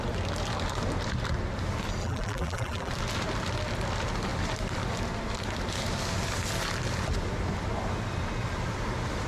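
Clear plastic bag crinkling and rustling as it is peeled off a whole fish and handled, with a couple of sharp clicks, over steady background noise.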